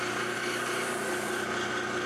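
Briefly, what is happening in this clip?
Polishing machine running steadily with a hum, its greaseless-compound wheel spinning while a pocket knife's celluloid handle is worked against it to take out sanding scratches and round the edges.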